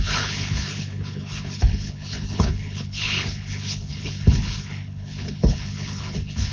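Hands shaping bread dough into a ball on a floured countertop: faint rubbing with a few soft, irregular thuds as the dough is pressed and turned, over a steady low hum.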